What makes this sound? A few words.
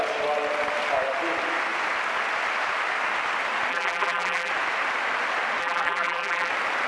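applause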